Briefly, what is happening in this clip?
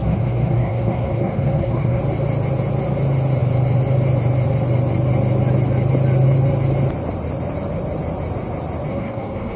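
A steady, high-pitched chorus of insects trilling.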